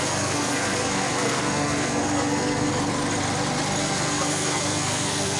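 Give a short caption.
Craftsman riding lawn mower's engine running at a steady speed as it mulches dry leaves.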